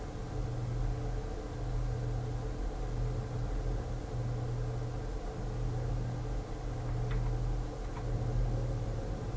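Steady low hum with background hiss, unchanging throughout, with two faint ticks a little before the end.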